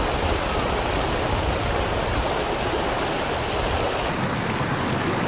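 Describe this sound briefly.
Steady rushing of a shallow, fast-flowing river over a stony riffle.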